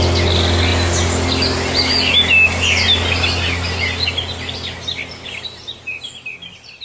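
Birds calling in many short chirps over a low steady hum, all fading out to near silence over the last couple of seconds.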